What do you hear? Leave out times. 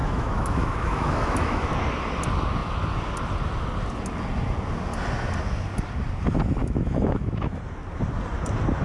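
Steady wind rumble on the microphone of a camera mounted on a moving road bike, mixed with road and car traffic noise.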